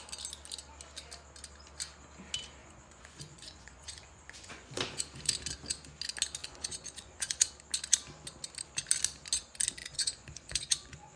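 Irregular light metallic clicks and clinks from a folding hex key set being turned in the cover screw of an Avenger air rifle magazine, with one stronger click about five seconds in.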